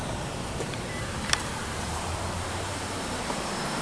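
Steady low rumble of a car engine and road traffic, with a faint click about one and a half seconds in.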